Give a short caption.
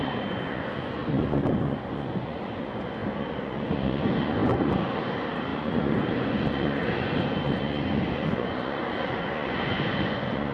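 Boeing 777-200LR's GE90 jet engines running at taxi thrust.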